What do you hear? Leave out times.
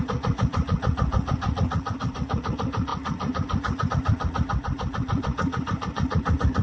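Inboard engine of a motorized outrigger fishing boat (bangka), running steadily with a rapid, even chugging pulse.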